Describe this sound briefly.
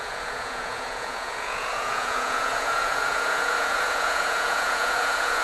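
Electric drill running and boring a hole through the centre of a metal pie dish.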